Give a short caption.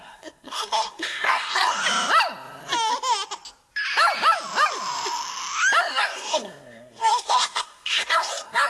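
A small white dog barking in short yaps at a baby, who answers with giggles and squeals of laughter; the barks and laughs come in quick bunches.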